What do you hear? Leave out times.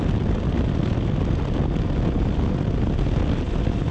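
Dirt bike engine running steadily at cruising speed on pavement, mixed with wind rush, with no shifts or big changes in speed.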